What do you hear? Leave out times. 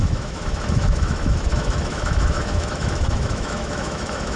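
Engine idling steadily, a low rumble with a steady hum.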